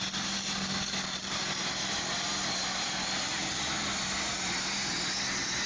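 Loud, steady engine of a modified pulling tractor running flat out under full load as it drags the weight-transfer sled.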